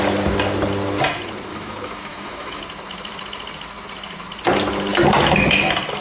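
Collection-box automaton working: its mechanism hums steadily and clicks as the carved figures move and their eyes light, with sharp clicks about a second in and again about four and a half seconds in, and a louder clattering stretch near the end.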